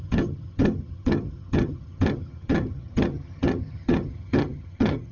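A mallet tapping on the sheet-metal hood of a 1993 Ford F-350. There are about a dozen light, even blows, roughly two a second, each with a short ring from the panel, and they stop shortly before the end. The blows are knocking down a high spot that a dent pushed up, to level the metal for body filler.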